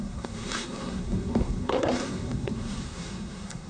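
Ice skimmer scooping slush out of an ice-fishing hole: soft scraping and ticking, with one louder knock about two seconds in. A steady low hum runs underneath.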